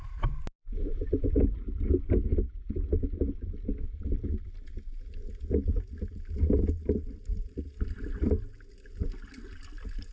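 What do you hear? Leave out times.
Underwater sound from a camera below the surface: a muffled low rumble of moving water, full of irregular crackles, clicks and bubbling.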